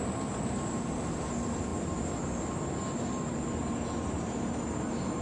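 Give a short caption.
Shinkansen bullet train cars rolling past the platform at close range: a steady rush of running noise with a faint whine.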